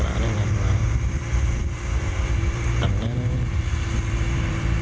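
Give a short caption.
Kubota M6040 tractor's diesel engine running steadily under load as the tractor ploughs dry soil.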